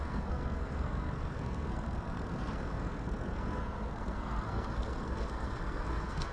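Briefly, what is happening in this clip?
Steady rushing noise of wind on a GoPro 10's microphone while riding a bicycle.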